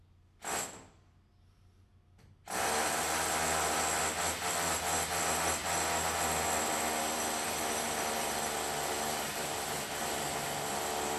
Berlin Bürknerstr., backyard window - scaffolders working in front of my window
radio aporee backyard window, 3.7.2008, 9:00, scaffolders working in front of my window (open).